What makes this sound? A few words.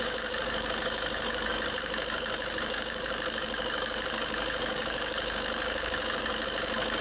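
diesel engine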